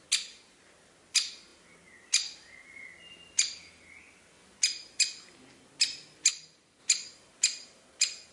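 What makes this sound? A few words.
woodpecker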